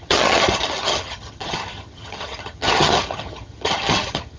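Loose Lego bricks clattering as a hand rummages through a plastic bin of pieces, in three short bursts, the loudest about half a second in.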